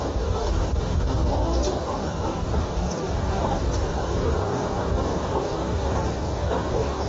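Chickens clucking quietly, with a low rumble underneath.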